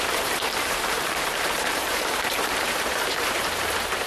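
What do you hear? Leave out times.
Steady rain falling.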